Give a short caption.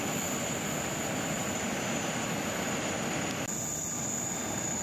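Steady jet whine and rumble from an Airbus A380 on the apron as it is towed.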